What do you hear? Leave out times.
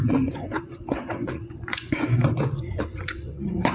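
Close-miked chewing of a mouthful of food, with many short crisp clicks.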